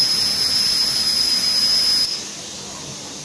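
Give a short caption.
High-frequency PP binder welding machine running a weld cycle.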